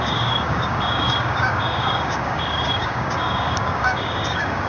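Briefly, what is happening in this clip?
Prairie dog alarm calls.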